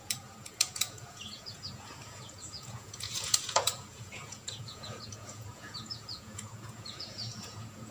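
Scissors snipping through chicken intestine, a few sharp clicks about half a second in and a louder cluster of snips near the middle. Faint small birds chirp repeatedly in the background.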